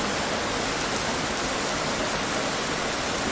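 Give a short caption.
Steady rain falling, an even dense hiss, with a few single drops standing out as sharp ticks.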